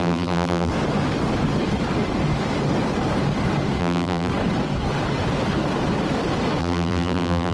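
Motorized snow tow's 18.5 hp Lifan engine running steadily under load, pulling a train of loaded sleds. It is mixed with the constant rumble and hiss of the sleds running over packed snow.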